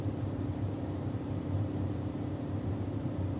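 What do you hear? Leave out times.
Cabin of a 1980 Ford Fiesta with a 1300cc engine cruising at constant motorway speed: a steady low engine drone mixed with road and wind noise, holding an even pitch and level.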